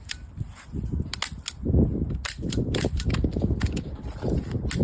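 Toy cap gun revolver worked over and over, giving about a dozen sharp, irregularly spaced snaps as the trigger is pulled to bring the cylinder round to the capped chamber. A low rumble runs under the snaps from about a second in.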